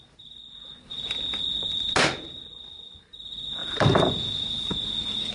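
Corded electric staple gun firing once into a vinyl seat cover: one sharp snap about two seconds in. A duller knock with rustling follows about three and a half seconds in, over a steady high thin whine.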